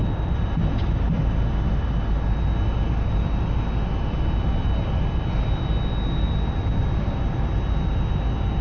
Kidricevo, Slovenia - factory complex ambiance
sitting by railway tracks as darkness fell, watching across the way as a tanker truck emptied its contents at an adjacent building.